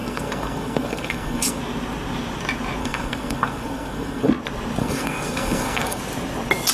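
A drinking glass is set down on a table with one sharp knock about halfway through, and a lighter click follows near the end. A steady low hum runs underneath.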